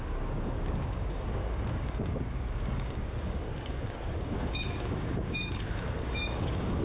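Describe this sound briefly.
Wind rumbling on the microphone and road traffic noise while riding a bicycle through city streets.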